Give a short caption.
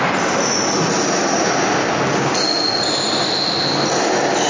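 Squash rally: court shoes squeaking on the wooden floor in many short, high squeals as the players change direction, with sharp cracks of the ball off rackets and walls.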